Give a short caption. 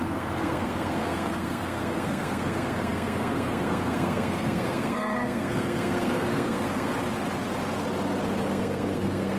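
Kenworth logging truck's diesel engine pulling a loaded log trailer uphill, running steadily as it passes.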